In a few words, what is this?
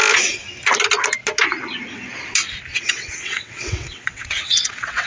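metal handling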